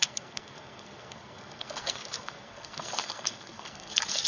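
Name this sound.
fish splashing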